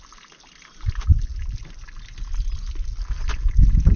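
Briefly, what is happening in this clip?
Coarse, wet granular snow crunching and scraping underfoot as someone moves down the snowfield, with irregular low thumps.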